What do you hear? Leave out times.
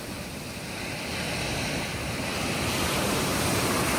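Sea waves breaking on the shore: a steady wash of surf noise that swells and ebbs.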